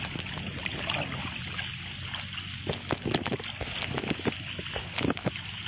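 Wind buffeting the microphone, then from about two and a half seconds in, rapid irregular crackling and rustling as rice stalks and grass brush past it.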